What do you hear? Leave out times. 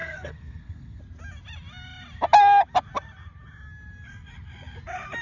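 Gamefowl roosters crowing again and again, about half a dozen crows in turn, some longer and some overlapping.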